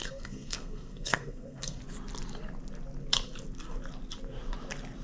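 A person chewing and biting food close to the microphone: irregular mouth clicks and crunches, with louder bites about one and a half seconds in and a little past the middle.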